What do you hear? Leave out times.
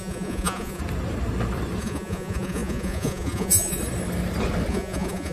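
Engine of the telescopic lifting machine running steadily with a low hum while it holds a large steel sculpture on its hook.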